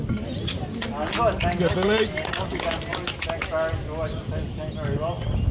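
Scattered hand-clapping from a few people, a dozen or so uneven claps over about three seconds starting just under a second in, with people's voices chattering around it.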